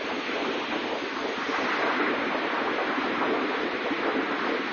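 Heavy rain mixed with hail pelting the ground and nearby surfaces: a loud, steady, dense patter of many small impacts.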